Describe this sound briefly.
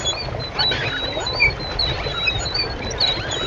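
Small birds chirping repeatedly in short, high calls, over a steady low rumble.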